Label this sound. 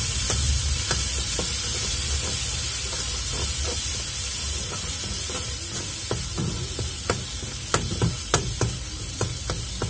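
frying food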